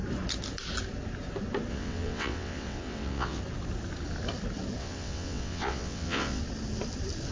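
A can of Chilsung Cider soda cracked open with a sharp pop and a brief hiss of escaping gas, followed by scattered light clicks and clinks as the soda is poured into a paper cup.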